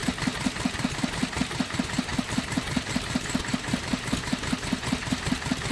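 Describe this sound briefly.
Kubota Universe KND5 diesel engine of about 1958, mounted on a Kubota KF rotary tiller, running steadily with an even, regular beat of firing strokes.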